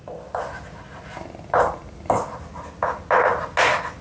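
Chalk writing on a chalkboard: about six short scratching strokes, irregularly spaced and coming faster in the second half as the words are written.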